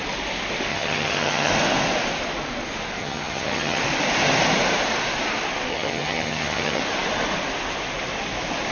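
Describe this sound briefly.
Small sea waves breaking and washing up onto a sandy beach.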